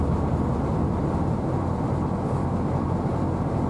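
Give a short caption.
Steady low rumble with a constant hum underneath, the engine and wind-and-sea noise of a ship underway.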